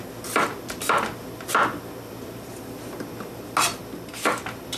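Chef's knife slicing small potatoes on a wooden cutting board: sharp chops of the blade striking the board about every half second, a pause of about two seconds in the middle, then a few more chops.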